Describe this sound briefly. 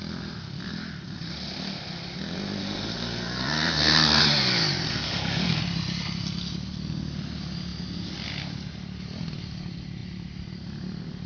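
Motocross dirt bike engines revving as the bikes ride laps of a dirt track. Their notes rise and fall over and over, swelling louder several times as bikes pass nearer or open the throttle.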